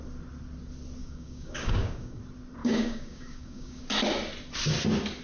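Kitchen cupboard doors or drawers being shut, about six separate knocks and clunks starting about one and a half seconds in, the first a deep thump, the rest sharper and bunched together near the end, over a steady low hum.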